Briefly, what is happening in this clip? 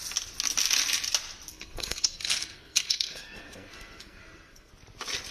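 Small metal screws, washers and steel mounting brackets clinking and rattling against each other and against the hard plastic shell of a motorcycle top case as they are handled. The clicks and clatters come at irregular intervals.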